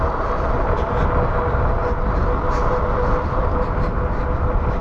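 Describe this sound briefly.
Wind buffeting the microphone and road noise as a Coswheel T20 e-bike runs downhill at a little over 30 mph.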